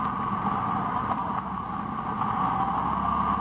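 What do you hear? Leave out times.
Ride along a rough dirt trail heard from a mounted camera.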